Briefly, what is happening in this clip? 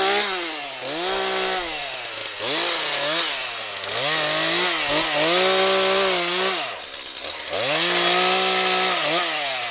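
Stihl MS 231 two-stroke chainsaw limbing a felled pine, revving up for each cut and falling back toward idle between them, over and over. There are a couple of stretches of steadier, lower running between bursts of cuts.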